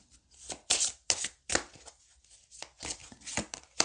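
A deck of oracle cards being shuffled and handled by hand: a run of short, quick card swishes, with a brief lull a little after halfway.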